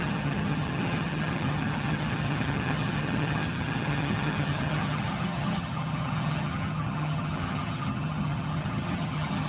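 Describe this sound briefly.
John Deere 9560STS combine running steadily under load while harvesting corn: its engine and threshing machinery make a constant hum of several steady tones.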